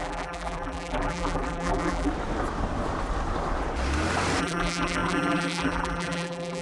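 Jeep Wrangler driving: a rushing noise of tyres and wind with scattered ticks, joined by a steady low engine hum about halfway through. The rushing grows louder with the engine, then drops off suddenly near the end.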